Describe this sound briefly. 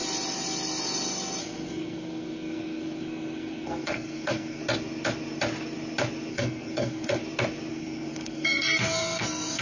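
Claw hammer driving nails into the edge of a gmelina wood counter panel.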